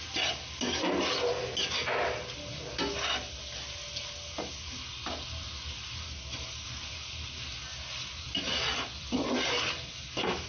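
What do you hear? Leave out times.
Steel spatula scraping and stirring onion and spice paste around a non-stick wok, over a steady sizzle of frying oil.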